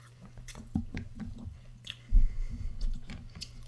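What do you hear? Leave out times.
Close-miked chewing and crunching of food.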